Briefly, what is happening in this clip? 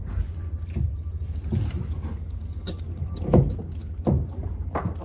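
Scattered metal knocks and clunks, about half a dozen, as a new CV axle is worked into the front hub and knuckle of a 2005 Honda Odyssey by hand.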